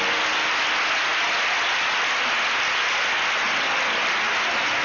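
Applause: many people clapping together in a dense, steady patter.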